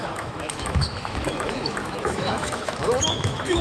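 Table tennis ball clicking off the bats and the table in a rally, in an irregular run of sharp clicks, with more ball clicks from neighbouring tables.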